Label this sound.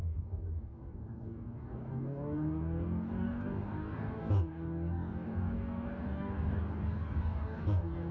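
car engine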